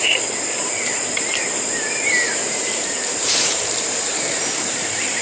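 Steady high-pitched drone of rainforest insects, with a few brief chirps in the first half.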